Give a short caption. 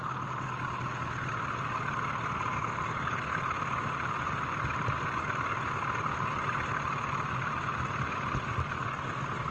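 OO gauge model train running along the track with the camera riding on it: a steady running noise of motor and wheels on the rails.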